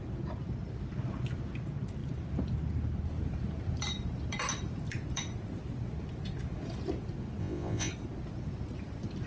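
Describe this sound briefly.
Metal ladle clinking against a stainless steel hot pot and a porcelain bowl as soup is ladled out, with soft dripping of the soup between.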